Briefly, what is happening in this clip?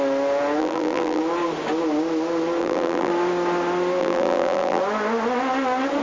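Renault Clio Maxi Kit Car's four-cylinder rally engine at full effort, heard from inside the cockpit.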